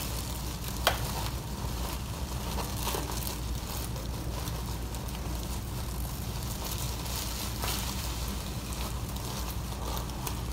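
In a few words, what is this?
plastic bag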